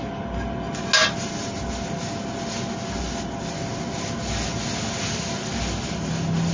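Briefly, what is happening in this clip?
Kitchen handling sounds.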